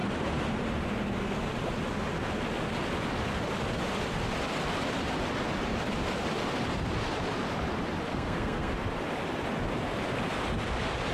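Whitewater rapids rushing in a steady, loud wash of water around a boat running through them, with wind rumbling on the microphone.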